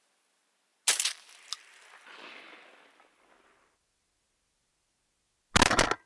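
Two shotgun shots: a sharp report about half a second in, with a faint rustle after it, then a second, much louder shot about five seconds in.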